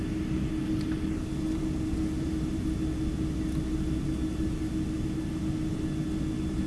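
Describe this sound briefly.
Steady cabin drone of a jet airliner on the ground, heard from inside the cabin: an even engine and air-system rumble with a constant low hum.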